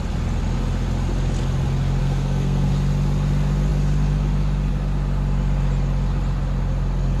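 Kenworth truck's heavy diesel engine droning steadily at low revs as it pulls uphill, heard from inside the cab.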